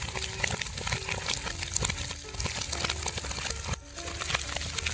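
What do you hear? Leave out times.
Burning brush and cut crop stalks crackling and popping: a dense run of sharp irregular snaps over a steady rushing hiss.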